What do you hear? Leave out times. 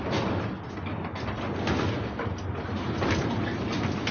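Sectional garage door rolling along its tracks, pushed by hand with the opener disconnected: a steady rumble with scattered clicks and knocks from the rollers and panels.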